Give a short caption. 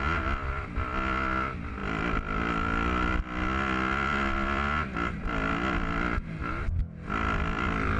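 Dirt bike engine heard on board, revving up and falling back again and again as the throttle is worked, with wind buffeting the microphone.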